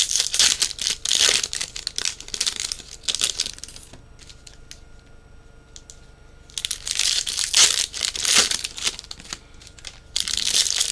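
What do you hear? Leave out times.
Shrink wrap and foil trading-card pack wrappers being torn open and crinkled by hand.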